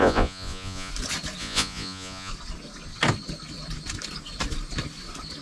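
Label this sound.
knocking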